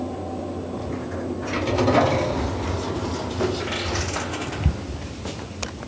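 Schindler elevator doors sliding open about two seconds in, over the steady low hum of the car. A few footsteps and a sharp thump follow as the rider steps out of the car.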